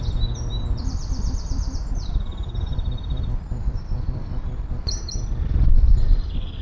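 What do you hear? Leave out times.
Several small birds singing in a dawn chorus, with many short trills and rapidly repeated high notes, over a steady low rumble.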